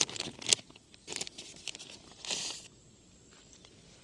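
Clear plastic packaging bag crinkling and rustling as a small drone is pulled out of it, in a few short bursts over the first three seconds, the loudest right at the start.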